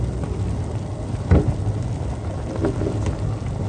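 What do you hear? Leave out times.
Cooking at a stainless-steel pot of chicken in water and soy sauce.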